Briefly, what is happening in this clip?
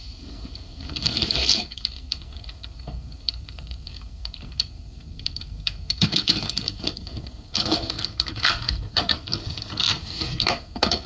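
Hard plastic parts of DX Kyuranger combining robot toys being pulled off and snapped into place by hand.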